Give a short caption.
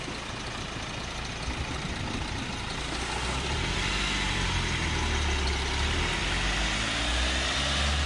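Road traffic passing along a street: cars driving by.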